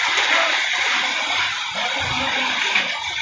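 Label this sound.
rain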